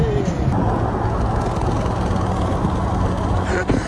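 Steady road and wind noise of a car cruising at motorway speed, with a low engine hum under it, close beside a truck. A single sharp click comes near the end.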